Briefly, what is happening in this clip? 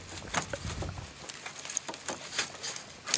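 Small wood fire crackling faintly in a folding steel camp stove, mixed with the clatter of dry sticks being handled and pushed into its side feed opening. Irregular clicks and snaps.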